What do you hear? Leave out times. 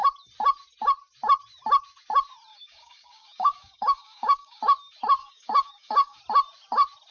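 White-breasted waterhen calling.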